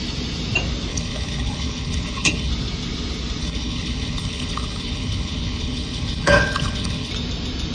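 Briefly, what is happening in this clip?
Soup being ladled from a stainless steel pot into a ceramic mug: pouring and splashing over a steady low hiss.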